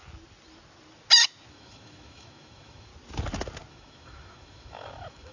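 Parakeets calling at a tree-trunk nest hollow: one sharp, shrill screech about one and a half seconds in, then a brief rustling flutter about two seconds later, and a fainter, lower call near the end.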